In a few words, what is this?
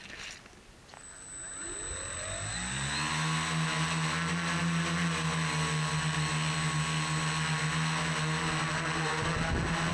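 tricopter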